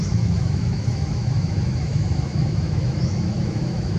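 Steady outdoor background noise: a low rumble with an even high hiss above it. A faint short rising chirp comes just after the start and again about three seconds in.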